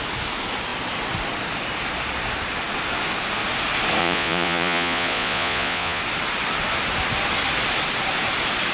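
Steady, even background hiss, swelling slightly about three and a half seconds in.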